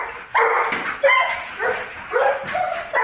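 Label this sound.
dog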